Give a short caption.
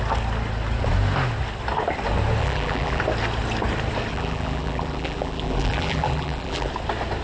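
Jeep Wrangler engines running at low revs as they crawl down a rocky creek bed, the hum rising and falling a little in pitch, with scattered clicks and knocks.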